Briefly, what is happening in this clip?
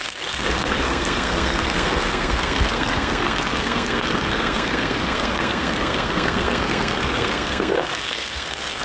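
Hot oil sizzling steadily in a black wok as red chillies, lemongrass, ginger and lime leaves fry, with occasional light clicks and scrapes of a wooden spatula stirring them.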